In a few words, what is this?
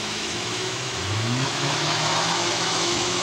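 car engine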